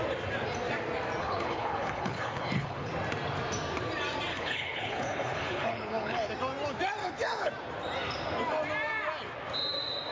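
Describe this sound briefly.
Basketball game in a gym: steady crowd chatter with a ball bouncing on the hardwood court, and a few brief high-pitched squeaks.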